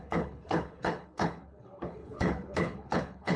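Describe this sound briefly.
Blacksmith's hand hammer striking a hot metal bar on an anvil while forging a fireplace poker.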